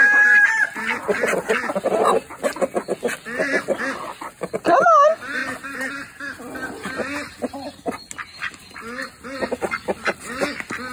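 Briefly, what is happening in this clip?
A mixed flock of ducks and chickens feeding together: a dense patter of bills dabbling and pecking in feed, mixed with quacks and clucks.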